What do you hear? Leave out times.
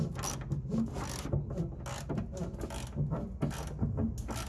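Hand ratchet wrench clicking in quick, irregular runs as bolts are run up and tightened, over a steady low hum.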